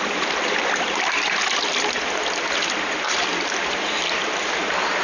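Shallow river water running over rocks in a steady rush, with a few small splashes and one short, sharp sound about three seconds in.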